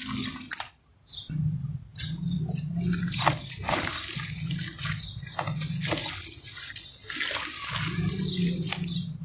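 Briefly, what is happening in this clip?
Dry sand-and-cement lumps crumbled by hand over a plastic tub of water: a dense gritty crackle of grains and crumbs pattering and splashing into the water.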